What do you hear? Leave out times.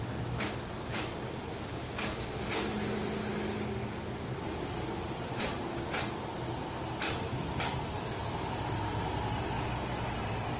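PNR PT INKA 8100-series diesel-hydraulic multiple unit idling at the platform with a steady low hum.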